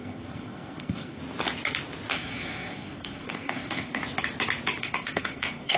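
A sachet of dry yeast crinkling as it is torn open and emptied into a pot of water: a brief hiss about two seconds in, then a run of sharp crinkly clicks and a louder rustle near the end.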